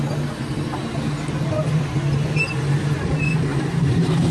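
Mobile crane's diesel engine running steadily while holding a combine harvester on its hook, the engine growing louder about four seconds in.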